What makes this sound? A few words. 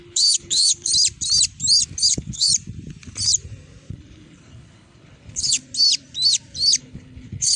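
bird chick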